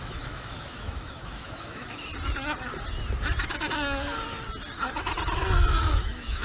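Penguin colony calling: many overlapping squawks and chatter, with one louder braying call about three and a half seconds in. Wind buffets the microphone throughout, hardest near the end.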